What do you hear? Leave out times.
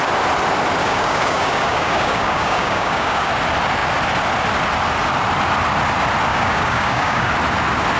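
Road traffic passing: steady tyre and engine noise.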